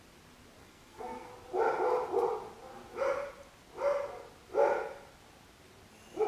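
Dogs barking, about seven barks in short runs starting a second in.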